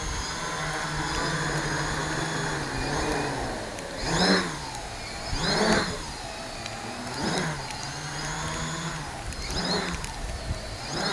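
Quadcopter with MS2216 900kv brushless motors and 10x4 wooden props hums steadily in a hover for about four seconds. It then spools up and back down in short throttle blips, about five of them, roughly every second and a half.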